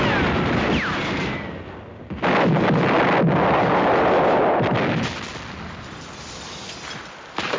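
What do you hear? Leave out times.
Battle sounds of gunfire and shellfire.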